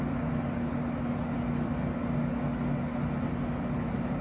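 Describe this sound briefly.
Window-type air conditioner running: a steady low hum with an even hiss.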